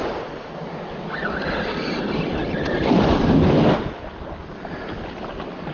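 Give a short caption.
Ocean surf washing onto a sandy beach, with wind buffeting the microphone.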